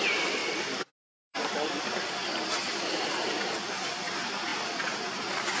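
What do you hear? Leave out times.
Steady outdoor background hiss with a few faint, short high chirps.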